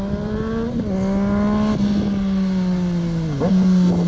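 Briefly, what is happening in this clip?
Yamaha MT-09's three-cylinder engine through a full Termignoni exhaust with no catalytic converter and no dB-killer, revving up and down. The pitch climbs and falls several times.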